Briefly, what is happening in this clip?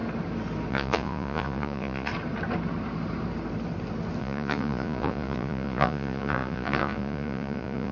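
JCB backhoe loader's diesel engine running steadily at working speed, with scattered knocks and clanks from digging among rocks.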